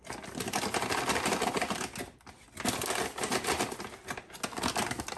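Plastic bag of coarse pumpernickel rye meal crinkling and the meal rustling as a measuring cup is scooped into it and shaken level, in two spells of dense crackling with a short pause between.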